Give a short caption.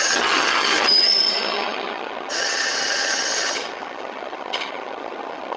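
Container flat wagons of a departing freight train rolling slowly past on a curve, wheels rumbling.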